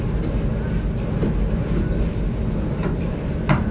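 A few faint clicks and knocks from a microphone and its stand being handled and adjusted, the clearest one near the end, over a steady low room hum.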